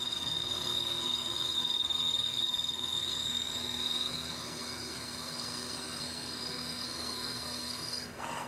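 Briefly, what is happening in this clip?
Hardinge HLV CNC lathe turning the outside diameter of a rifle barrel tenon, cutting dry, with a steady high-pitched whine over a low hum.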